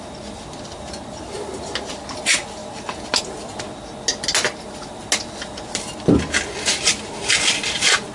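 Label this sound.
handling noise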